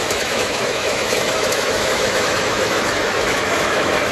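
Lionel model trains rolling steadily along the layout's track: an even running rumble of wheels and motors, with a few faint clicks.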